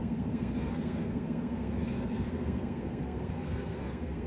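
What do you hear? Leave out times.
Spinning reel being cranked to retrieve a lure.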